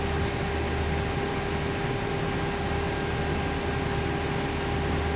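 Airbus A320 flight-deck noise on final approach: a steady rushing noise with a low hum and a faint constant tone underneath.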